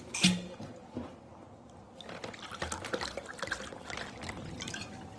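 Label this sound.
pouring liquid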